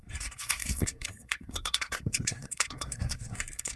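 Irregular clicks and knocks as cables and a VGA connector are handled and plugged into the rear ports of a desktop computer.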